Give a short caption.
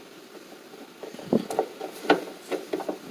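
Ratchet wrench with socket and extension turning a bolt: a handful of sharp, irregularly spaced metal clicks and clinks.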